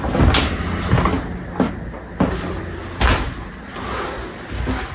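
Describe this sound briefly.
Footsteps on wooden floorboards.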